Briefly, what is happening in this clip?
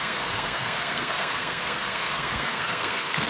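Steady hiss of a small stream running over rocks.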